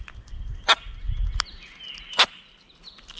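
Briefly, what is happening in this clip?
A bird pecking at seed and peanuts on a platform feeder close to the microphone.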